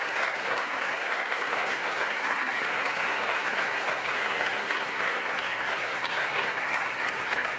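Audience applauding: many people clapping at once, holding a steady level.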